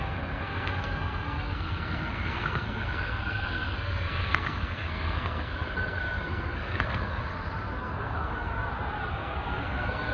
Europe / France / Istanbul - Galata bridge - Istanbul
Zoom H4, soundman